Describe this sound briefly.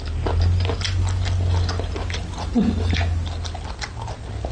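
Close-miked chewing and crunching of food eaten by hand: rice, spicy prawns and raw vegetables such as peeled petai beans, with many short sharp crunches and wet mouth clicks.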